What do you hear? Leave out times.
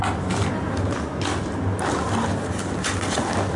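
A cardboard product box and its packaging being handled and opened by hand, with scattered light taps, clicks and scrapes.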